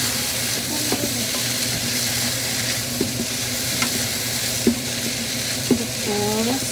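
Diced bopis meat sizzling in a frying pan while a wooden spatula stirs and scrapes through it, with a steady frying hiss under the spatula's clicks. Two sharper knocks of the spatula against the pan come about four and a half and five and a half seconds in.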